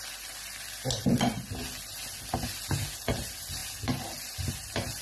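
Diced vegetables sizzling in a non-stick wok while a wooden spoon stirs them. From about half a second in, the spoon scrapes across the pan about twice a second over the steady sizzle.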